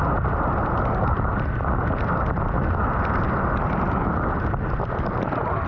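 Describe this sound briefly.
Heavy wind buffeting an action camera's microphone as a mountain bike speeds down a gravel road, mixed with the rumble and crackle of knobby tyres rolling over wet gravel.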